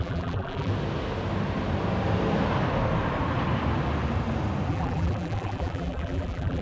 Wil, Switzerland - Street sounds and 8am church bell
Wil waking up on a Sunday morning. Cars passing, mopeds and the 8am church bell.